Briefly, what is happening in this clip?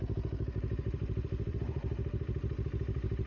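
Kawasaki Ninja 250R's parallel-twin engine running while ridden, the revs rising and falling through gear changes.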